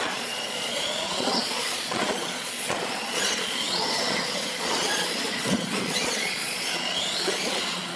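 Pro Modified R/C monster trucks racing flat out: a high motor and gear whine that rises in pitch several times as they accelerate, with a couple of short sharp knocks.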